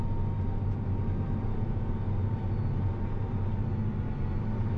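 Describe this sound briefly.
John Deere 8270R tractor's six-cylinder diesel engine running steadily under load while pulling a cultivator through the soil, heard from inside the cab. It is a continuous drone with a faint whine above it.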